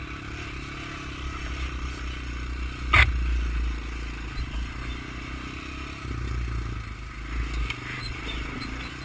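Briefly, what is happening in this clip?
Honda 250EX quad's single-cylinder four-stroke engine running as it is ridden across a lawn, its pitch rising and falling with the throttle, over wind rumble on the helmet-mounted camera.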